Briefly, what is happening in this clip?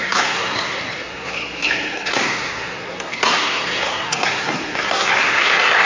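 Badminton rally.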